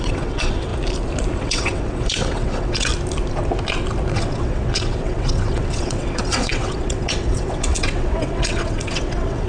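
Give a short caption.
Close-miked eating by hand: wet chewing and mouth clicks, with fingers squishing rice mixed with mustard-poppy fish curry on a steel plate.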